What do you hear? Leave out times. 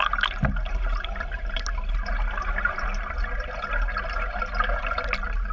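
Pool water sloshing and gurgling around the camera as a swimmer passes, over a steady low rumble.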